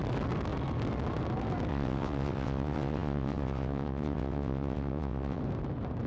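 Fireworks grand finale: aerial shells bursting in rapid, overlapping succession, merging into a continuous rumble laced with crackling.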